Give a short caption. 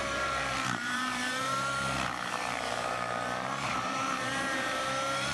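Raptor 90 nitro RC helicopter flying 3D aerobatics, its engine and rotor note wavering up and down in pitch with each manoeuvre.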